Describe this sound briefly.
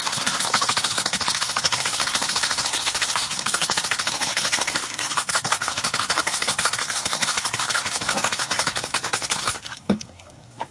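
Water sloshing inside a capped plastic baby bottle as it is shaken, in several bouts with short pauses between them.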